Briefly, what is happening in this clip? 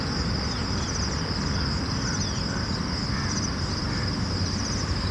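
Outdoor ambience in a grove: a steady high-pitched insect drone, with a few short bird calls.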